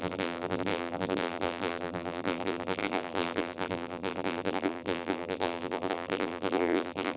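Hands drumming a fast, busy beat on a shop counter: a dense run of taps and slaps.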